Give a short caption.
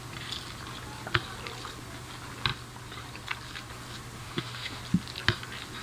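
Sounds of people eating rice and curry by hand: chewing and fingers working rice on plates, with scattered small sharp clicks and taps over a faint steady hum.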